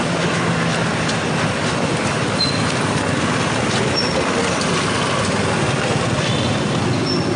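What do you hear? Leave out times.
Steady outdoor background noise.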